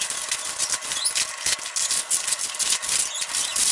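Bubble wrap rustling and crinkling as it is pulled open and folded back by hand, a dense run of irregular crackles.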